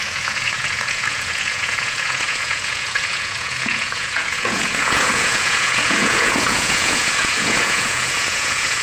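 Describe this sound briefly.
Chicken feet frying in an aluminium pot: a steady sizzling hiss.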